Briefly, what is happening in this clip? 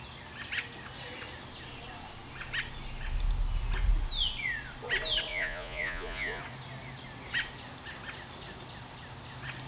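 Birds chirping in repeated quick runs of falling notes, with scattered single chirps.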